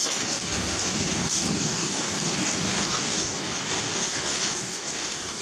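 Steady rushing outdoor noise, most likely wind on the microphone, with faint small handling sounds close by as fingers work a sweet onto a fishing hook.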